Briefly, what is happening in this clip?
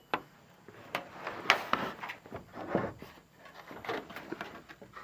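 Irregular knocks, bumps and scuffs on wooden boards as a person clambers down from a low ceiling space without a ladder.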